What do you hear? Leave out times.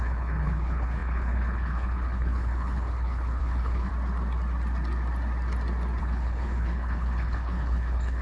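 Long model intermodal train rolling steadily past, a continuous rumble of wheels on track.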